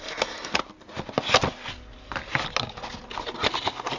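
Cardboard retail box being opened by hand, its flap pried and pulled open: a run of irregular crackles, scrapes and taps of card and paper.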